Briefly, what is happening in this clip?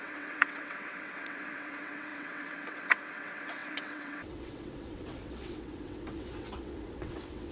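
Light, scattered clicks, about eight in all, over a faint steady hiss and hum: a Torx screwdriver working the small screws around a Jibo robot's screen, and hands handling its plastic shell.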